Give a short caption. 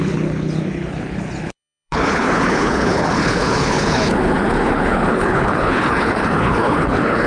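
Road traffic: motor vehicles passing on a street.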